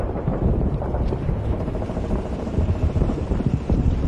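Distant-battle ambience for a WWII scene: a continuous low rumble with a rough hiss over it and no single sound standing out.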